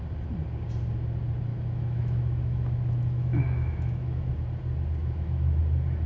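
A low, steady mechanical rumble, like a motor running, growing louder toward the end, with a brief high tone about halfway through.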